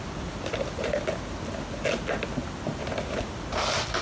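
Paper packaging being handled: a few faint taps and clicks, then soft paper rustling near the end.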